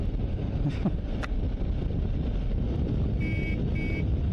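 Wind rush on the microphone and engine rumble of a moving motorcycle, with three short horn beeps about three and a half seconds in.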